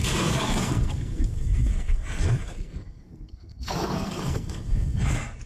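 Lake water scooped with a plastic pitcher and poured into a boat's live well, splashing and sloshing in a few pours, the well being filled by hand because its aerator pump doesn't work.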